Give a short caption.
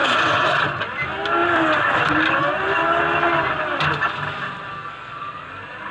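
TCM 706 compact loader's engine and hydraulics working under load, the pitch dipping and rising several times as the bucket is pushed into a pile of soil and filled.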